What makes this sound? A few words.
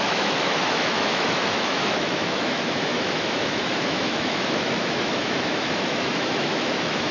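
river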